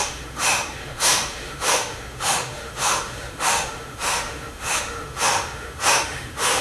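A woman breathing hard and fast during floor tricep dips. The sharp breaths are audible through the nose and mouth, about three every two seconds, in a steady rhythm.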